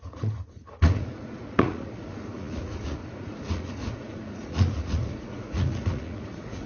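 A few sharp knocks or clatters over a steady noise that sets in just over half a second in.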